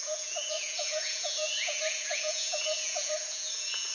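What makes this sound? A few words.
wind, birds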